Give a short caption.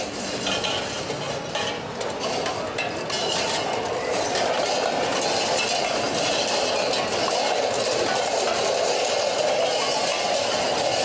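Metal tin cans hung on costumes clinking and rattling against one another, a dense unbroken jangle as the wearers move and handle the cans.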